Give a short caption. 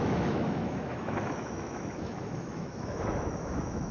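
Thunderstorm: thunder rumbling and rolling over a steady wash of rain.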